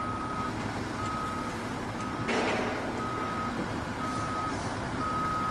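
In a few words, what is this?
reversing alarm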